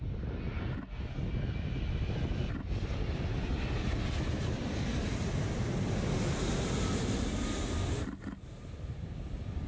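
Jet airliner passing low overhead: a loud engine roar builds over several seconds, with a faint whine at its peak, then falls away sharply near the end.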